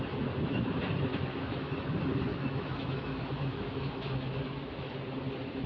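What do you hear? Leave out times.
A heavy motor vehicle's engine running with a steady low hum, over a steady wash of noise from the fast-flowing floodwater.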